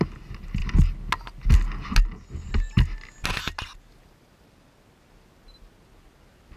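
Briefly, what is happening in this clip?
Handling noise on a body-worn action camera.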